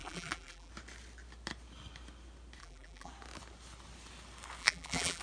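Metal snips cutting open a carded plastic toy package: a few faint clicks, then a run of sharp snips and crunching of the packaging near the end.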